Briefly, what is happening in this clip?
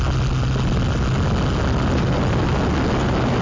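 Yuneec Typhoon Q500+ quadcopter's motors and propellers running with a loud, steady hum in flight.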